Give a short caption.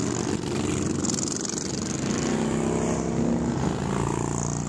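Touring motorcycles riding past one after another, their engine notes rising and falling in pitch as each goes by.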